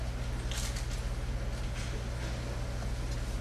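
A steady low hum with faint room noise over it, unchanging throughout.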